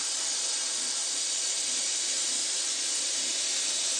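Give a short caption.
Oxy-acetylene torch flame from a Harris torch handle with a number 5 Victor-style welding tip, hissing steadily while its gas valves are adjusted, going from a long feathery flame to a sharp neutral flame.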